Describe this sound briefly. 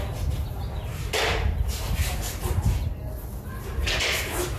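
Steel sparring swords, a rapier and a jian, clashing in a dozen or so sharp, short impacts scattered irregularly.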